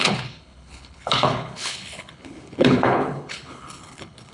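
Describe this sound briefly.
Workbench handling noises: a few separate short knocks and rubs of tools against plywood, as a cordless drill is set down and a metal feeler gauge is worked free from a clamped wood block.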